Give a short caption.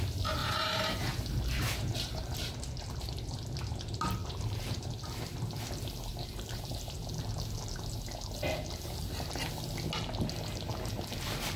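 Beef and potato curry frying in a large metal pot: a faint, steady sizzle. A metal ladle stirs it.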